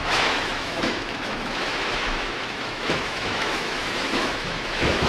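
Large nylon kite sail rustling and swishing as it is handled and spread out, a continuous crinkly rustle with several louder swishes.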